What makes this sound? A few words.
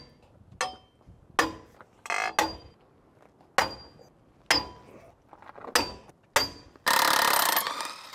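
power tool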